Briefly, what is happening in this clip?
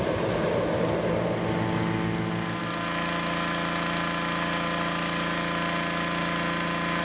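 Petrol-engined balloon inflator fans running steadily at full speed, blowing cold air into hot-air balloon envelopes.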